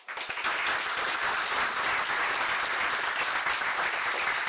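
A roomful of people applauding, breaking out suddenly and carrying on steadily as dense clapping.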